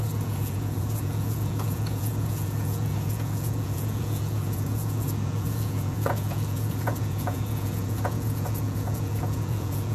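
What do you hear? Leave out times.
A steady low hum throughout.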